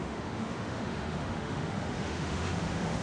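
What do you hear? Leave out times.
Road traffic noise: a steady rumble of vehicles with a low engine hum underneath.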